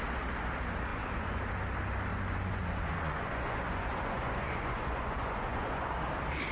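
Steady outdoor background noise, with a low hum that fades out about three seconds in.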